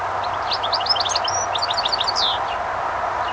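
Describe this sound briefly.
European goldfinch twittering.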